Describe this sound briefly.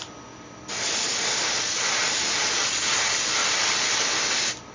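Gravity-feed airbrush spraying at about 15 PSI in six separate bursts of hiss, each starting and stopping sharply as the trigger is pressed and released.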